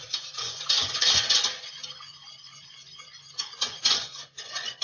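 Wire whisk clinking and scraping against the sides of a stainless steel saucepan, beating a thin cold mixture of milk, sugar and cornstarch. Quick strokes, busiest in the first two seconds, easing off in the middle and picking up again near the end.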